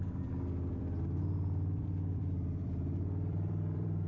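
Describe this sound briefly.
A 4x4 truck's engine running steadily, heard from inside the cab while driving along a packed-snow trail: a low, even drone whose pitch wavers only slightly.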